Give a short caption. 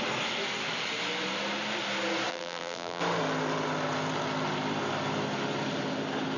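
Drag-race car making a full-throttle pass down the strip.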